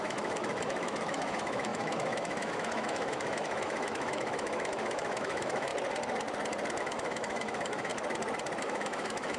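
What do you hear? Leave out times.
1-inch-scale live-steam 0-4-0 switcher locomotive running steadily along the track with its riding car, a continuous dense clatter that does not let up.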